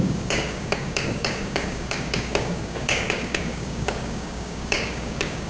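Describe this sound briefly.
Chalk writing on a blackboard: a run of quick, irregular taps and short scratches as letters and numbers are written, fairly faint.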